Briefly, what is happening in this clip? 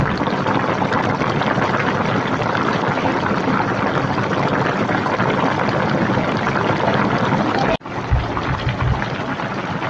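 Cassava-shoot and chicken soup boiling hard in a wok, a steady bubbling and crackling, broken by three brief cuts.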